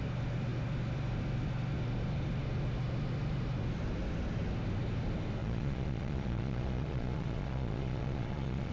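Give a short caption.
Triumph Bonneville T120's 1200 cc parallel-twin engine running at a steady cruise under way, its low drone holding nearly even throughout.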